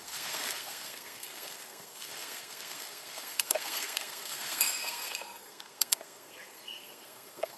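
Osprey bathing in shallow water: wings beating and splashing, with a few sharp drips and splats standing out about halfway through and near the end.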